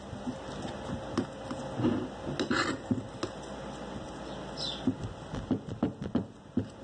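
Irregular soft clicks and taps of a utensil mashing boiled potato against a ceramic plate, with the sharpest click a little under two and a half seconds in.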